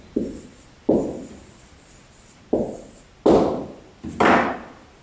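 Marker tapping and knocking against a whiteboard: about six sharp knocks, the loudest two about three and four seconds in.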